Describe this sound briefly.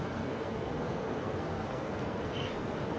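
Steady rush of flowing river water.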